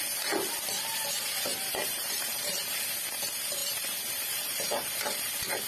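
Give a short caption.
Chopped onion and tomato sizzling steadily in hot oil in an aluminium wok, with a metal ladle scraping and knocking against the wok at irregular moments as they are stirred.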